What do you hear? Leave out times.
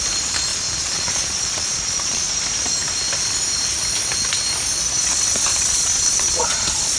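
Night-time rainforest insect chorus: a steady, high-pitched drone of many calling insects, with a few faint murmured voices now and then.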